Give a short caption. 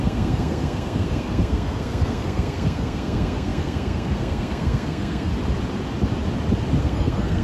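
Steady ocean surf washing below a bluff, mixed with wind buffeting the microphone.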